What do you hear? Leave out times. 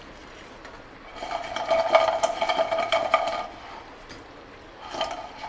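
Slotted steel skimmer scraping and knocking against a steel frying pan while lifting deep-fried medu vadas out of hot oil, the metal ringing.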